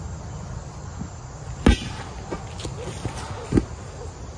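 A wooden stick swung as a bat hits a rubber playground ball once, a sharp, loud strike a little over one and a half seconds in. About two seconds later comes a softer, duller thump.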